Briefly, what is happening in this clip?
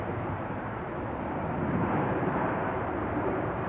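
Jet engine noise from an Airbus A320-family airliner's turbofans on the runway roll, a steady rushing sound.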